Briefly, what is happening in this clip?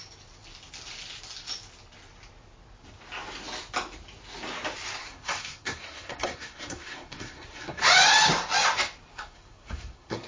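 Plastic packaging rustling and parts being handled, with scattered clicks and knocks as pieces are unpacked and fitted together.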